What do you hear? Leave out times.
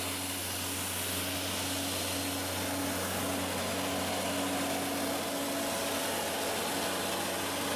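Engine of a T-Vac vacuum excavation unit running steadily.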